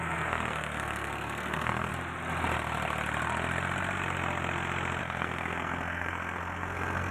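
Diesel tractor engine of a Massey Ferguson 241 DI running steadily under load while it pulls a loaded trailer through mud; its note shifts about three and a half seconds in.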